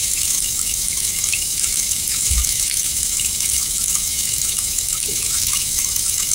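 Rainstick sounding softly: a faint, steady patter of many tiny clicks like light rain, with a faint low bump about two and a half seconds in.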